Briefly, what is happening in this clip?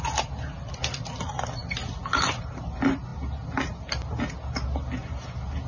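A person biting and chewing a dry chunk of red clay coated with clay paste: irregular sharp crunches with softer chewing between them.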